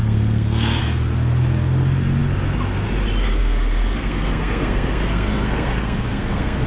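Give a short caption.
Steady wind rush and road rumble from riding a bicycle along a city street, with traffic around.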